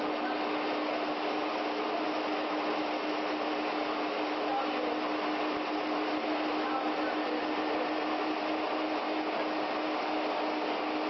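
Three standard household vacuum cleaners hooked together, running steadily at full speed: a loud, even rush of air with one steady motor pitch, sucking through a hose into a small foil tunnel.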